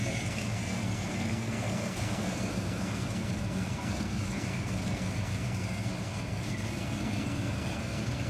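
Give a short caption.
V8 exhaust of a 1964 Pontiac muscle car at low speed, a steady deep rumble as the car pulls past and drives off.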